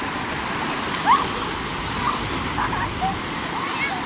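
Surf breaking steadily on a sandy beach, with short high shouts and squeals from bathers in the water, the loudest about a second in.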